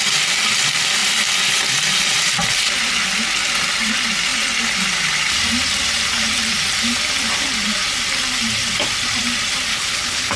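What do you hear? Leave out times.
Beef, onion and zucchini sizzling steadily as they sear in a hot grill pan, with occasional sharp clicks over the hiss.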